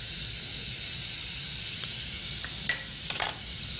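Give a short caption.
Butter sizzling as it melts in a hot saucepan, a steady hiss.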